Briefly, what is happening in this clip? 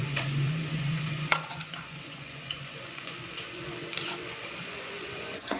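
Metal spoon tossing cooked noodles in a stainless steel colander bowl: soft scraping and scattered clicks.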